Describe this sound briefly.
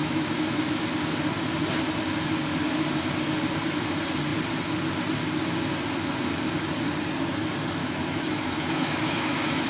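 Bean sprouts sizzling in a hot wok.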